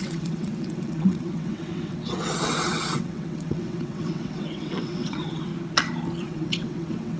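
Close-up eating sounds of a fried egg roll: a crunchy bite into the crisp wrapper at the start, then quiet closed-mouth chewing with a soft, wet squish and a few small clicks later on, over a steady low hum.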